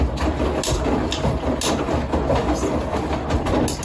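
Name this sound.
washing machine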